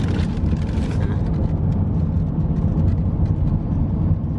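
Steady low rumble of road and engine noise heard from inside a moving car's cabin.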